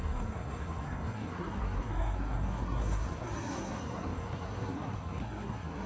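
Steady city street traffic noise, a continuous rumble of passing vehicles.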